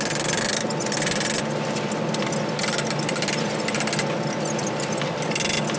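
Light metallic clinks and rattles as steel box-section cross members are set into a chassis frame and handled with a hammer, over a faint steady hum.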